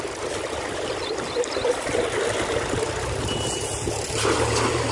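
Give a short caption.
Stream water rushing steadily.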